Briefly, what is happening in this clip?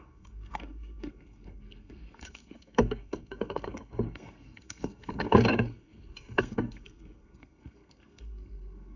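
A person chewing and biting chunks of eating chalk close to the microphone: irregular crisp crunches and clicks.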